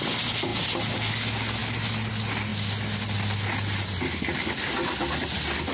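Paper towel and a plastic bag over the hand rubbing and crinkling against a plastic truck headlight lens, wiping off WD-40, with irregular scrapes and a sharp click near the end. A steady low hum runs underneath.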